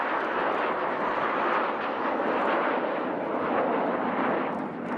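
Four Kawasaki T-4 twin-turbofan jets flying past together in close formation: a loud, steady rushing jet noise that eases slightly near the end.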